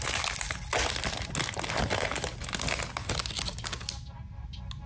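Foil booster-pack wrapper being torn open and crinkled by hand, a dense run of sharp crackles that stops about three and a half seconds in.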